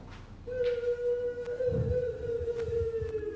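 A man's long drawn-out call held on one high note, starting about half a second in and sagging slowly in pitch, with a couple of low thuds beneath it.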